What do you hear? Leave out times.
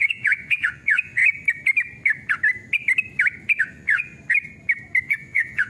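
Yellow-vented bulbul (trucukan) singing long, continuous runs of rapid chattering notes, broken by a few short pauses.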